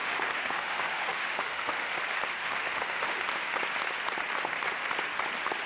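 A large audience applauding: steady, dense clapping of many hands, keeping an even level throughout.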